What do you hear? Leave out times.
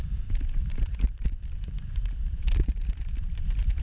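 Wind buffeting the microphone of a camera on a mountain bike riding fast downhill, with a steady crunch and rattle of tyres over a gravel track and many small clicks from stones and the bike's parts.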